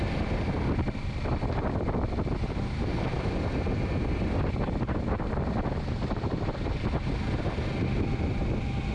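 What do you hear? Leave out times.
Steady running noise of a moving road vehicle, with wind rushing over the microphone.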